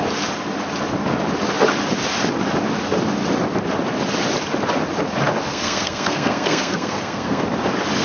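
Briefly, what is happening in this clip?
Small motor boat under way: a steady engine hum under rushing water, with wind buffeting the microphone.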